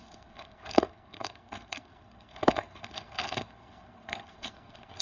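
Gloved hands picking through a compartmented box of costume jewelry: scattered sharp clicks and crackles as pieces knock together and are handled, the loudest about a second in and again near three seconds.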